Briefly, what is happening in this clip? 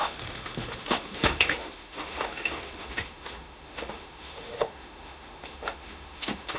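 Scattered clicks, ticks and rustles of a BMW M52TU engine wiring harness and its plastic connectors being handled and pulled loose by hand.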